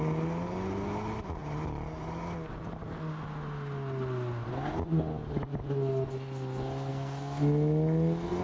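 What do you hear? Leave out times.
2023 Volkswagen Golf GTI's 2.0-litre turbocharged four-cylinder engine revving.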